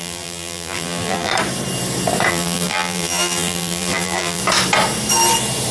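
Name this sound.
table saw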